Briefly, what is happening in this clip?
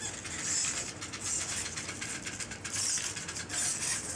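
Servo-driven quadruped robot dog walking on carpet.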